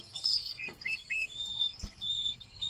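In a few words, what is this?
bird chick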